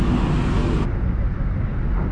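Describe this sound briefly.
Steady wind and road rumble from riding in the open back of a small shuttle truck in traffic: engine and tyre noise low down, with air rushing past the open sides.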